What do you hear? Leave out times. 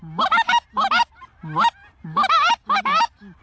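Hand-blown goose calls working a flock.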